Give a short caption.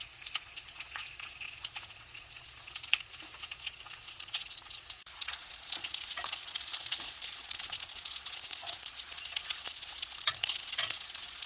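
Daegu-style flat dumplings (napjak mandu) pan-frying, with a steady sizzle and many small crackling pops.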